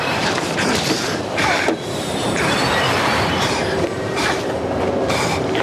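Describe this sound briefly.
A subway train running, heard from inside the car: a steady, loud noise of the moving train.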